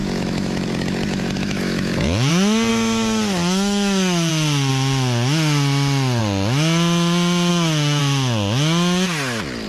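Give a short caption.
Two-stroke top-handle chainsaw cutting through beech stems.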